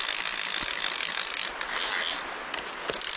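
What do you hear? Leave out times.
Fly reel's click-and-pawl ratchet buzzing in long spells as a hooked fish is played on the rod.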